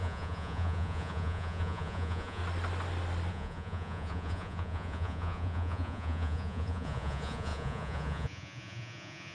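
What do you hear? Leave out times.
Bulldozer's diesel engine running, its pitch shifting up and down as it works.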